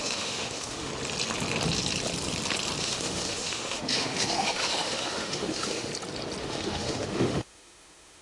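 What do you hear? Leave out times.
Water pouring and trickling into a pot of hard-boiled eggs: cold water going in to cool them so the shells peel off cleanly.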